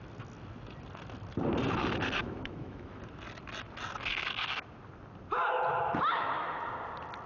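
Two sudden bursts of noise, then a voice shouts out twice with a rising second call, ringing on in the large hall as it fades.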